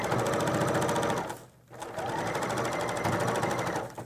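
Bernina serger stitching a four-thread overlock seam through layered fabric and a vinyl pouch edge, its needles and knife running at a fast, even stitch rate. It runs twice, for about two seconds each, with a brief stop between.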